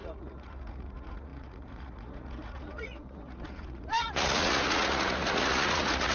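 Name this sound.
vehicle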